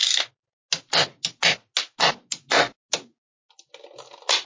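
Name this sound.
magnetic balls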